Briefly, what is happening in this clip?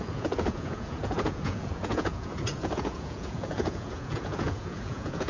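A 15-inch-gauge steam-hauled passenger train running along the track, heard from on board.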